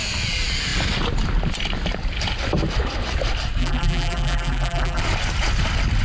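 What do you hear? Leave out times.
Wind on the microphone and water lapping against a small fishing boat, with a few sharp clicks.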